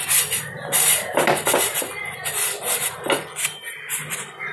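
Pav buns being turned by hand on a nonstick pan: a few sharp knocks and bumps against the pan, two close together about one and a half seconds in and another about three seconds in.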